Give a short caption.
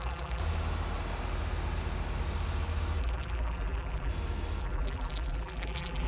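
Diesel engines of large John Deere tractors running steadily under load as they push and pack chopped corn silage on the pile.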